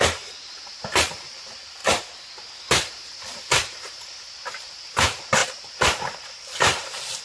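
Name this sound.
wood chopping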